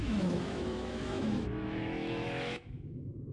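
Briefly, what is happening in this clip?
Audi TT sports car engine accelerating through the gears, its pitch climbing and dropping back at each shift.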